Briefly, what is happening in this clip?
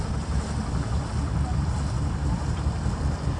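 Wind rumbling and buffeting on the microphone aboard a sailboat under way, with water washing along the hull.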